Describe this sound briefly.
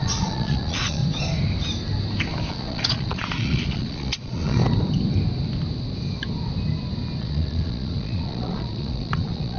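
Outdoor ambience: birds chirping now and then over a steady high-pitched hum.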